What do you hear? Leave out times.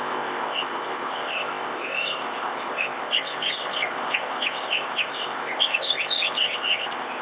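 Steady rushing of a waterfall and river rapids.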